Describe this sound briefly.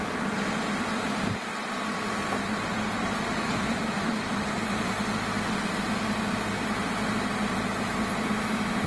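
Backhoe loader's diesel engine running steadily while the backhoe arm digs and swings.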